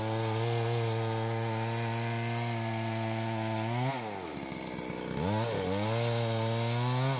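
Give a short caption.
Two-stroke Stihl chainsaw running at high revs while cutting through a coconut palm trunk. The engine note dips and recovers several times as the chain loads up in the wood.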